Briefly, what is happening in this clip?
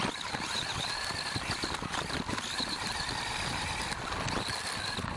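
WLtoys A959 1:18 RC buggy driven fast on gravel: the high whine of its electric motor and gears rises and falls with the throttle, over a steady crunch and rattle of gravel under the tyres.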